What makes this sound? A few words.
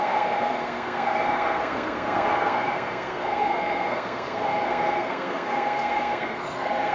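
crossing bell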